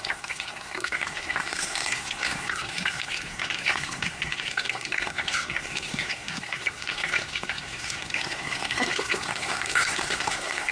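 Battered chicken feet deep-frying in a large wok of hot oil: a steady sizzle with dense crackling and popping.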